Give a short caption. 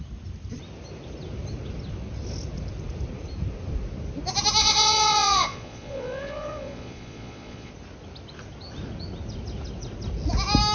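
A kitten meowing loudly again and again.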